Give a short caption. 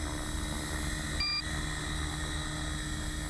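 Electric T-REX 450 PRO radio-controlled helicopter in flight: a steady whine from the motor and rotors.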